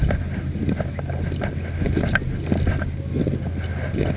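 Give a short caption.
Footsteps and rustling through dry grass and brush, with many small irregular crackles and snaps, over a steady low hum.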